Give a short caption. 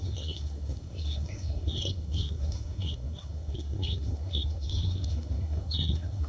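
Small birds chirping continuously in quick, short, high chirps, with a few sharp taps scattered through and a steady low rumble underneath.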